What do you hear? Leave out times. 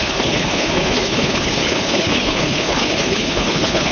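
Water from a garden fountain splashing and falling steadily, an even rushing noise with no breaks.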